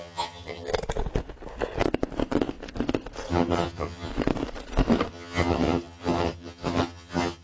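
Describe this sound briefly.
Close-miked crunching and chewing of hard ice cubes: a dense, irregular run of sharp cracks and crunches.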